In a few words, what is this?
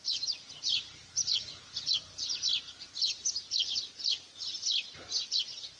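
bird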